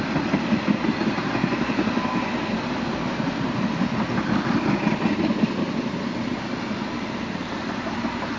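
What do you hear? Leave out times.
Passenger train cars rolling past at speed: the steel wheels run on the rails with a steady rumble and a dense rattle of clicks, swelling and easing as the cars go by.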